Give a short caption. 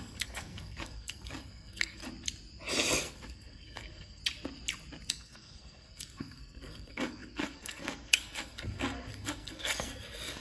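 A person eating papaya salad close to the microphone.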